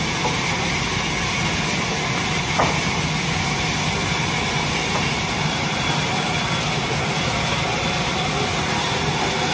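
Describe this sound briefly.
Electric horizontal log band saw running steadily, its blade cutting through a log with a continuous hiss and a high whine.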